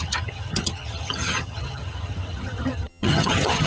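Near-quiet pause: faint room noise with a soft click about a second in, then a brief drop to total silence about three seconds in at an edit, followed by a slightly louder background hiss.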